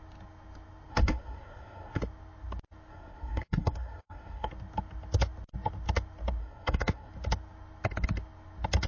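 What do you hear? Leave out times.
Typing on a computer keyboard.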